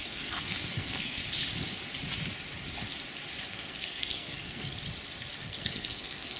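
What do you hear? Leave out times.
Steady patter of dripping water, like light rain falling on hard ground.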